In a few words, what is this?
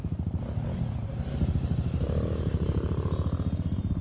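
motorcycle engine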